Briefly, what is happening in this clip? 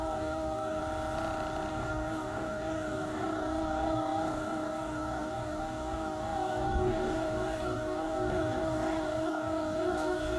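Percussive massage gun running with a steady motor hum as it is pressed against a cat's body.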